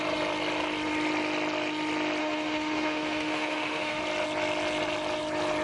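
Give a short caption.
Milwaukee M18 cordless transfer pump running steadily with a constant motor hum while it pumps water out through its hose, with water spraying from the outlet.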